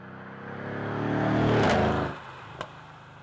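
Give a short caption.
Mercedes-AMG GLE 63's 5.5-litre biturbo V8 accelerating hard, its pitch rising again and again through the gears in a run of short clips, with sharp cracks in between.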